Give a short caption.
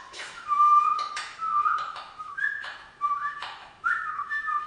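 A person whistling a run of short notes, each sliding up into its pitch, the tune climbing overall, broken by sharp clicks.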